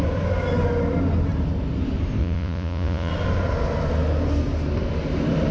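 Heavy multi-axle military trucks driving past in a column, their diesel engines rumbling steadily, with a noisy haze of tyre and engine sound.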